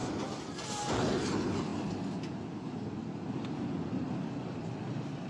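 Truck engine running close by, a steady low rumble that swells louder at the start and again about a second in.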